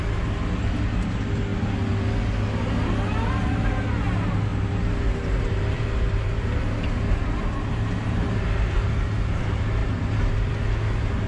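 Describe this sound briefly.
Feller buncher's diesel engine and hydraulics running steadily, heard from inside the operator's cab.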